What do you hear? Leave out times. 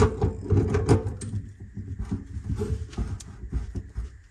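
Channel-lock pliers tightening the locknut of a kitchen sink basket strainer, with irregular metallic clicks and scrapes over low knocking and handling rumble.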